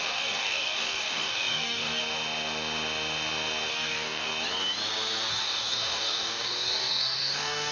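Predator 37 electric sustainer motor on the EMG-6 motor glider, running on the ground with its propeller turning: a steady electric whine over the propeller's hum. The pitch steps up a little over halfway through as the throttle changes, and shifts again near the end.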